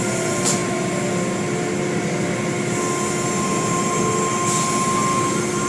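Automatic car wash running, heard from inside the car: a steady hiss of water spray and cloth strips washing over the body, with a faint machine hum and a single knock just under half a second in.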